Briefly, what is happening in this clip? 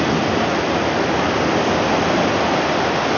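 Ocean surf washing onto a beach.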